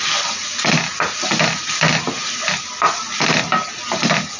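Prawns sizzling in a nonstick frying pan while a wooden spatula stirs and scrapes them, in irregular strokes about two a second over a steady frying hiss.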